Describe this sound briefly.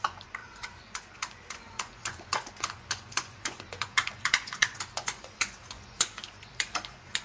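Hands kneading soft flour dough in a ceramic plate.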